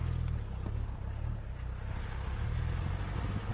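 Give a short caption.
Vehicle engine drone and tyre noise heard from beneath the chassis as it drives over rough dirt and through mud, with scattered sharp crunches and splashing.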